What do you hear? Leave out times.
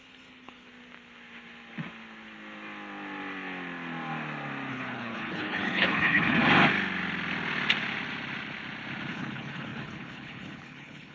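Motorcycle engine approaching and slowing, its pitch falling as it draws near.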